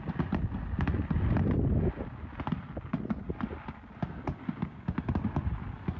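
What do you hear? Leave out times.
Fireworks display firing a dense barrage: many shell bursts in quick succession, bangs overlapping with no pause between them.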